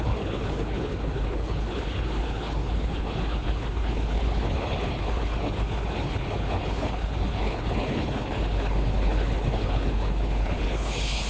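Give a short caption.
Steady rumbling roar of aircraft engines and rushing air in flight, heard from inside an aircraft.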